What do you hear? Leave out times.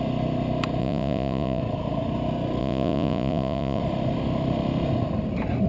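Dirt bike engine running steadily at low speed as the bike rolls slowly over gravel.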